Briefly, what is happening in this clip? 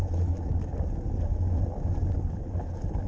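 Ride noise of a mountain bike on the move: wind buffeting the camera microphone and a steady low rumble from the tyres and bike over the trail, with a few short clicks and rattles.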